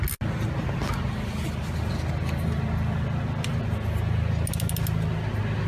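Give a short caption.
Small ratchet and socket working the distributor cap screws: light metallic clicks and scrapes.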